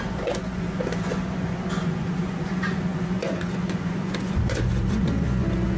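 Steady low hum of commercial kitchen equipment, with a few sharp metallic clinks from a steel sauté pan being handled. A deeper hum joins in about four and a half seconds in.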